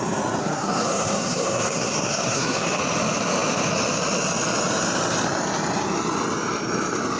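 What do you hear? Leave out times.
Otto Bernz plumber's furnace, a pressurized liquid-fuel burner, running with a steady rushing jet of flame.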